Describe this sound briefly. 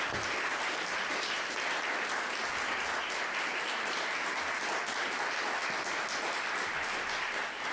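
Audience applauding.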